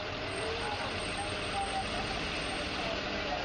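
A vehicle engine idling steadily, with faint voices of people talking close by.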